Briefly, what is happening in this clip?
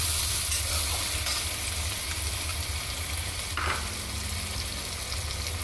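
Chopped onions sizzling in hot oil in a metal kadhai, stirred with a flat metal spatula.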